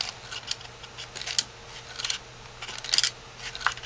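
Folded origami paper crinkling and rustling in short, irregular crisp bursts as a paper pop-up roll-up is flattened and let spring back open by hand. The loudest rustle comes a little after three seconds in.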